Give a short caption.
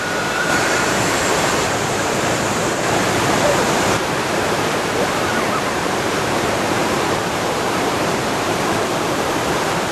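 Steady rushing of river water flowing over granite slabs.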